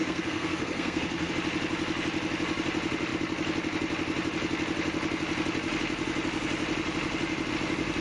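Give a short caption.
An engine running steadily at a constant speed.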